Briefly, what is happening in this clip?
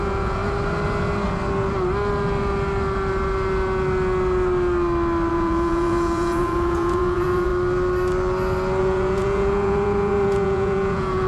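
Onboard sound of a 2007 Suzuki GSX-R600's inline-four engine racing on track under a steady rush of noise. The pitch dips and falls through the early corner, climbs again, holds high at full speed down the straight.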